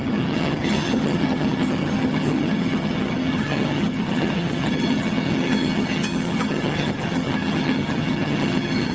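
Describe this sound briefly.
Avanti West Coast Class 390 Pendolino electric train running steadily through the station over a crossover, its wheels clicking over the points, with brief high wheel squeals coming and going.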